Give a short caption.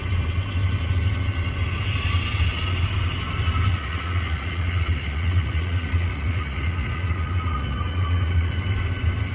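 Diesel locomotive sound running steadily: a low rumble under several slowly drifting higher tones.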